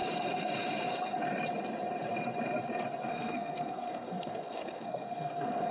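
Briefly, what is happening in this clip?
Underwater sound on a scuba dive: a steady hum over rumbling water noise.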